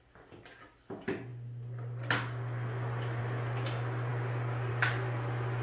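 A fan motor switching on with a click about a second in, then running with a steady low hum and a rush of moving air that builds over the next second and holds even. A couple of sharp clicks sound over it.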